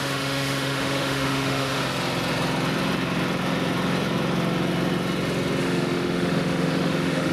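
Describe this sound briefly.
Fiat 1380 DT tractor's diesel engine working a reversible plough in wet ground.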